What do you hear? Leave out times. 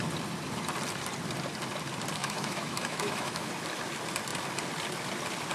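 Steady rain falling, a continuous hiss dotted with many small, sharp drop hits.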